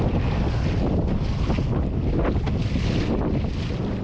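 Strong wind buffeting the microphone, over water splashing and slapping against the hull of a Hobie Outback fishing kayak moving through choppy waves.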